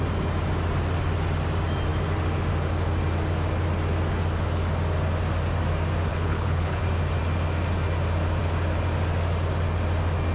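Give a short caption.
Ploeger self-propelled pea harvester running steadily, its diesel engine and machinery making an unchanging low drone.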